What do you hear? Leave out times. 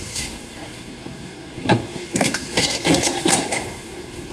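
Clicks, taps and rustles of hands working plastic centre-console trim and a cable while a scan-tool lead is plugged into the car's diagnostic socket, in three short spells of activity with quieter handling between.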